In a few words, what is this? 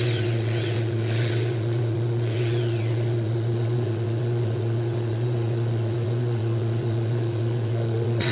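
electric motor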